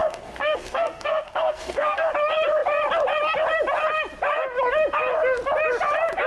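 A pack of four beagles baying together, several voices overlapping in quick, repeated calls that rise and fall in pitch.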